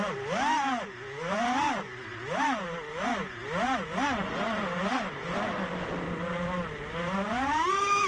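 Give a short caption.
Racing quadcopter's four brushless motors (Racerstar 2205 2300kv) spinning three-blade 5045 props, whining with a pitch that swoops up and down in quick throttle blips.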